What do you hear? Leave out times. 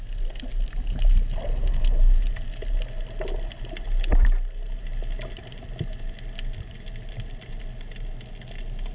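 Underwater ambience heard through a submerged camera.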